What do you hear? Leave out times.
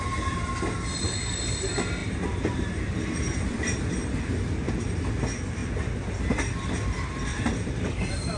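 Train rolling along the track: a steady low rumble of wheels on rail with scattered clacks over the joints.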